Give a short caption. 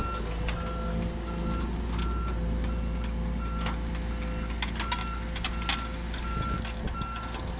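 Backup alarm on heavy equipment beeping steadily over the machine's running diesel engine, with a few knocks.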